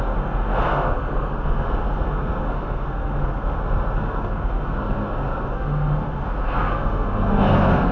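Steady road and engine noise heard inside a car cruising at about 32 mph, with oncoming vehicles swishing past: one about a second in and two close together near the end, the last of them the loudest.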